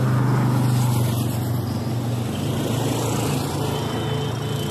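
A steady low engine drone, swelling slightly in the first second or so and then holding even.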